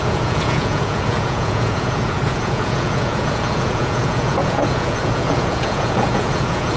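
Pickup truck engine idling steadily, with a few short metal clanks in the second half as the snow plow's mount is worked onto the truck's front hitch.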